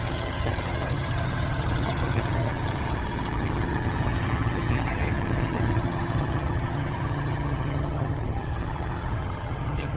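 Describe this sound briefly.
Massey Ferguson 245 tractor's three-cylinder diesel engine pulling a heavily loaded sugarcane trolley. It starts as an even, slow chugging.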